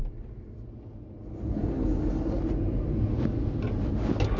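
A sharp knock at the start, then a heavy machine's diesel engine heard from inside its cab: it runs quietly, gets louder about one and a half seconds in, and stays steady, with a couple of light clicks near the end.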